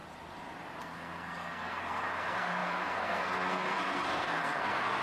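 A road vehicle approaching, its tyre and engine noise swelling steadily to a peak near the end.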